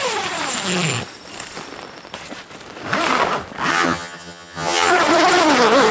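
Tent door zipper pulled open in three long strokes, its rasp sliding up and down in pitch with the speed of the pull.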